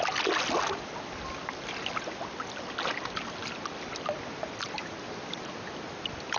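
Water splashing as a hooked golden dorado thrashes at the surface beside the boat: a burst of splashing in the first second, then scattered small splashes and drips, with a couple more just before the end.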